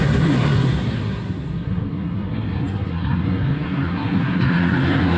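A motor vehicle's engine running close by, a steady low hum with a hiss on top that eases off about one and a half seconds in and builds again toward the end.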